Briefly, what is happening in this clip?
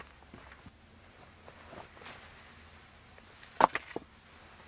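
Irregular rustling and crunching on the forest floor, broken by a few sharp cracks.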